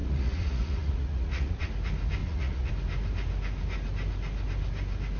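Breath of Fire (Kundalini yoga fire breath): faint, rapid rhythmic puffs of breath through the nose, short forceful exhalations about three a second, starting about a second in.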